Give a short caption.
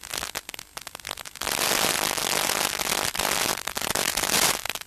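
Static hiss from the audio channel of an analog FPV video receiver.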